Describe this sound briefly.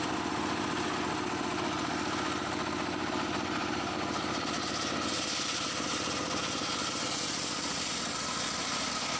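Engine-driven homemade circular saw bench running steadily, its large blade ripping old mahogany into beams.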